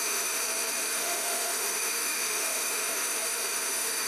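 Inland DB-100 diamond band saw running steadily, its water-cooled diamond blade cutting through a glass bottle: a constant whine with several high tones over a hiss.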